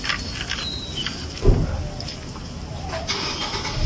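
Hands working potting soil and setting a plant into a cement planter: faint rustles and crunches of soil and leaves, with one dull thump a little under two seconds in.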